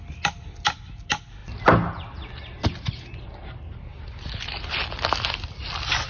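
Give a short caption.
Short runs of a cordless drill spinning up and winding down as it drives screws into lumber, cut off abruptly several times.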